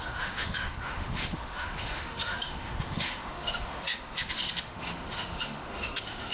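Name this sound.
bird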